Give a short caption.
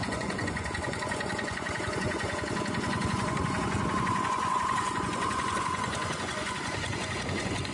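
Two-wheel walking tractor's single-cylinder diesel engine running steadily and loudly while it pulls through a flooded rice paddy on cage wheels.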